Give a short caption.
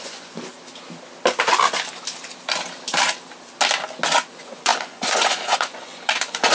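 Hard plastic toy parts of a chrome-plated gold Tomica Drive Head transforming robot clicking and clattering as they are pulled apart one by one and set down, with irregular sharp clicks and knocks throughout.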